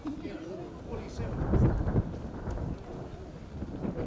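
Wind buffeting the microphone: a low rumble that swells to its loudest about two seconds in, with fragments of a man's voice around it.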